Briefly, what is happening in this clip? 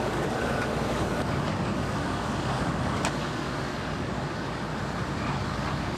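John Deere 9800i self-propelled forage harvester running steadily under load while harvesting maize, its Liebherr V12 engine giving a loud, even drone.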